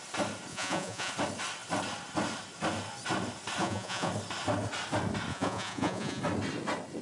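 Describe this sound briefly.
Steam locomotive working a train.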